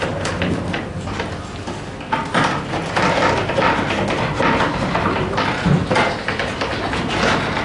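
Hand screwdriver driving small metric screws into the plastic tail fitting of a foam RC plane, with irregular light clicks and ticks, more of them in the second half.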